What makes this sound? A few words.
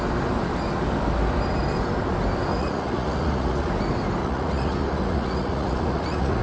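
background noise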